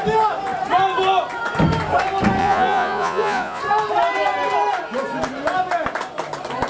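Small crowd of football spectators shouting and cheering a goal, several voices overlapping with no pause, and scattered sharp clicks throughout.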